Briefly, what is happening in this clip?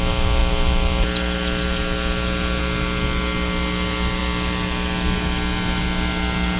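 Steady electrical hum from the nest camera's audio feed, a stack of constant tones, with an uneven low rumble underneath.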